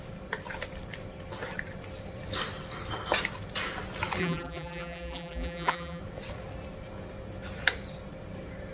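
Black spatula stirring and scraping a blended spice paste frying in oil in a wok, with scattered scrapes and taps against the pan over a faint sizzle. The paste is being sautéed until fragrant and the oil separates from it.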